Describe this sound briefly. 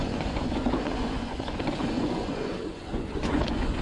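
Ibis Ripmo AF mountain bike rolling fast down dirt singletrack: continuous tyre noise on the dirt, rattle from the bike and wind on the microphone.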